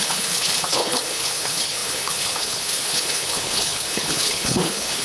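Cut mirchi bajji pieces (battered green chilli) deep-frying in a large iron kadai of hot oil: a steady sizzling hiss as the cut pieces are fried a second time.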